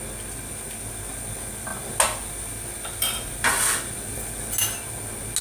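Spoon knocking and scraping against the inside of a cooking pot while stirring soup: five separate clinks and scrapes starting about two seconds in, the sharpest one first.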